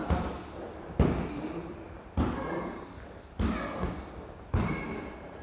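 Gloved punches landing on a hanging heavy punching bag. There is one hard thud about every 1.2 seconds, six in all.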